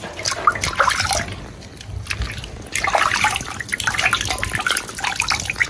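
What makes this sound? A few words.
water splashing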